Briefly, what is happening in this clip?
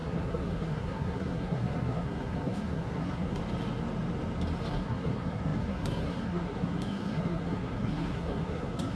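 Beef fat and water simmering in a steel wok over a steady mechanical drone.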